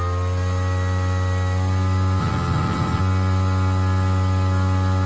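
Parrot Disco's electric motor spinning an Aeronaut folding 3-blade 8x5 CAM propeller on the bench at cruise-level current (about 3 to 4 A). It makes a steady, even hum made of several tones, rising slightly in pitch right at the start and then holding steady.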